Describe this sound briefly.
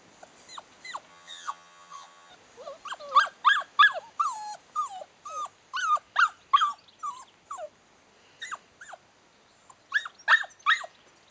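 A litter of young puppies whining and yipping in short, high calls that fall in pitch.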